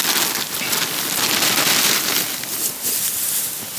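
Dry straw rustling and crackling as it is handled and pressed down firmly into a terracotta pot, busier in the first couple of seconds and quieter after.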